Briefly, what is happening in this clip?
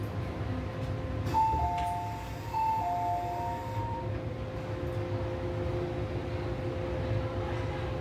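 MTR M-Train standing at a platform with a low rumble and a steady hum.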